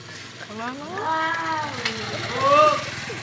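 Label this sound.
voice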